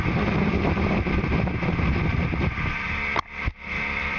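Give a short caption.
Motorboat engine running steadily under way, with water and wind noise over the microphone.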